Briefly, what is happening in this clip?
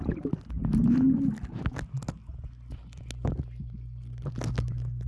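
Muffled underwater sound picked up by a camera held beneath the surface of a swimming pool.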